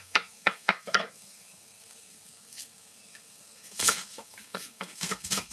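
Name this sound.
knife chopping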